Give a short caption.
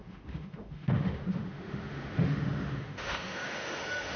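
Thin plastic bag rustling and crinkling as it is pulled open, among scattered clicks and knocks of things being handled.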